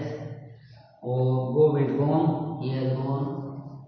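A man's voice speaking in slow, drawn-out phrases, with a short break about a second in.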